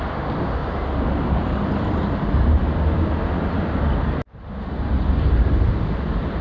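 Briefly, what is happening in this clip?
City street traffic.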